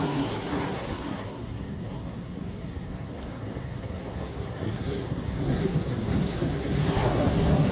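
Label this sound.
ocean waves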